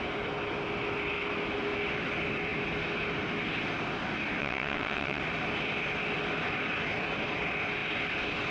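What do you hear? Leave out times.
Jet airliner engines running steadily: a loud, even engine noise with a high whine over it.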